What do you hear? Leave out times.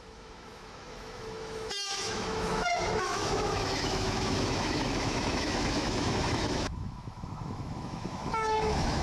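Trains passing at speed and sounding their air horns as greetings from the drivers.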